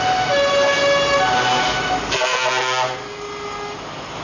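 Truck air horns sounding several tones at once as convoy trucks pass, over the trucks' engines. About two and a half seconds in comes a short burst of hiss, after which a single lower horn tone lingers and fades.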